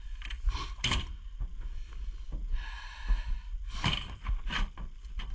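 Pickup truck's soft folding tonneau cover and tailgate being handled on a Toyota Tundra. There are sharp clacks and knocks of the cover's frame and latches, two about half a second in and two more past the middle, with a longer scraping rasp between them, over a low rumble.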